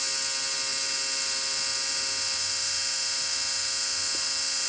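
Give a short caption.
R1 Wurks 21.5-turn brushless RC motor spinning at a steady speed, driven by a motor analyzer for a timing reading with its can timing set to 30 degrees. A steady whine made of many even tones.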